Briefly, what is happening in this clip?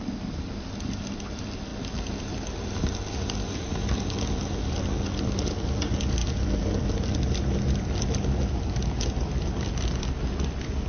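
Model railway train running along the track, heard from a camera riding on it.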